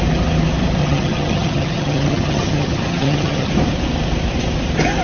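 Loaded trailer truck's diesel engine running with a steady low drone as the truck tries again to climb the ramp under its heavy load. A sharp click sounds near the end.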